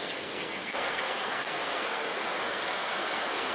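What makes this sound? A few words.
river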